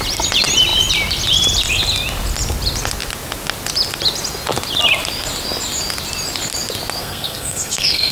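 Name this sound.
songbird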